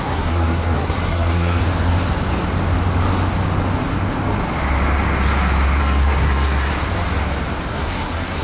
lisbon, av. da liberdade - workers cleaning street
workers cleaning street and walkways with water at night.
Lisbon, Portugal